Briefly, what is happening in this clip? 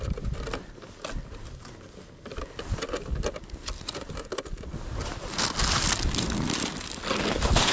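Ice crunching and scraping as a hole is drilled through lake ice with a cordless-drill-driven ice auger.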